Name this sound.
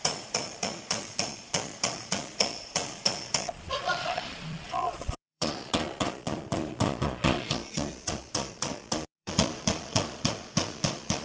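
body hammer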